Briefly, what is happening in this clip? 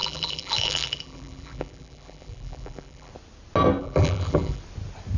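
Handfuls of crumbled wax poured into a glass jar.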